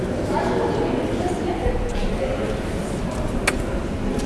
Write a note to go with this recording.
walking around a art exhibition around the markthale